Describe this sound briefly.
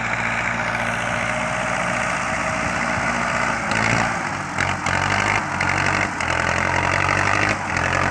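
Belarus tractor's diesel engine running steadily as it pulls a laser land-leveler scraper through dry, stony soil.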